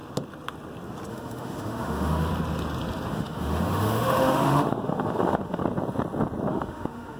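Car engine pulling in second gear, its pitch climbing steadily for a few seconds and then easing off, with tyre and wind noise. There is no grinding or clacking from the newly replaced front hub bearing: "Nothing but the motor."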